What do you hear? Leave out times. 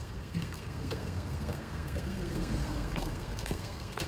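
Water trickling and running down wet stone steps, a steady splashing hiss. A few sharp taps sound over it.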